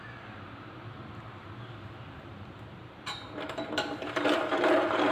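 Metal spoon stirring and scraping against a stainless steel saucepan of sugar syrup, a loud run of metallic scrapes and clinks with a ringing tone that starts a little past halfway. Before that only a faint steady hum.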